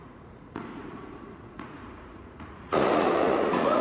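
Three soft thuds about a second apart, a tennis ball bounced on an indoor court before a serve. Near the end a sudden loud rush of noise breaks in and holds on, with a steady tone rising out of it.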